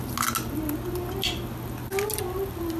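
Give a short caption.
Eggs being cracked into a glass mug, a few scattered taps and cracks.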